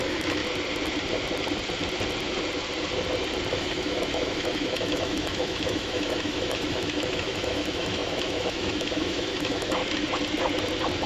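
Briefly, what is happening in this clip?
Bambu Lab A1 3D printer running a print, its stepper motors and moving print head making a steady, fast chattering whir, sped up tenfold.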